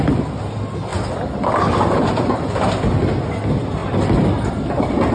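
Bowling ball rolling down a wooden lane, a steady low rumble, with a sharp knock about four seconds in.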